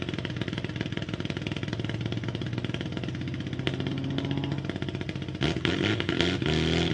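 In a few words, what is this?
rally car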